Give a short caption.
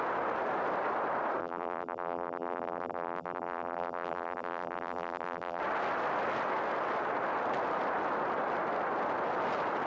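Steady rushing noise picked up by a camera riding on a radio-controlled model plane in flight: airflow buffeting the microphone.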